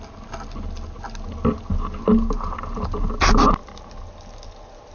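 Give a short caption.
Underwater sound around a freediver: a faint steady crackle of small clicks, with rustling and bumping from the diver's movement and the speargun being handled.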